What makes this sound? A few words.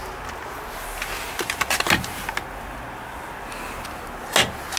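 car door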